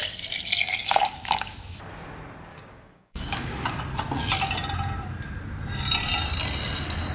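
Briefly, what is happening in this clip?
Rust remover poured into a tall metal tube, its ringing pitch rising as the tube fills, in two long pours.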